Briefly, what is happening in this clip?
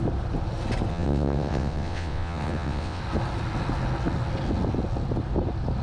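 Wind buffeting the microphone of a bicycle-mounted camera at riding speed, a steady low rumble. Over it, road and traffic hiss swells and fades a few times.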